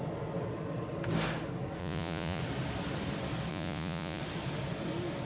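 Carrier rooftop HVAC unit running: a steady rushing hiss over a low hum, with a brief whoosh a little over a second in.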